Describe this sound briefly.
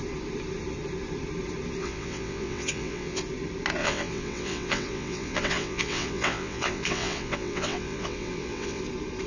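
Seasoned mackerel being tossed and turned in a plastic basin.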